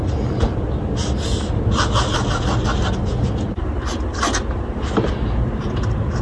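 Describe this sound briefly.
Fine steel nib of a Lamy AL-Star fountain pen scratching lightly over paper as words and wavy lines are written, in short strokes with small ticks between them.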